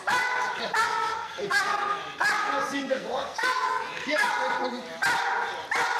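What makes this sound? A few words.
dog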